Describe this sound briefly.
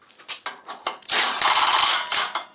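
Workshop tool noises in a string of short separate bursts: rubbing and scraping of tools on material.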